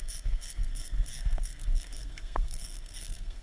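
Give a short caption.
Wind buffeting the microphone in a low, fluttering rumble, with a few small clicks and knocks from the kayak and tackle.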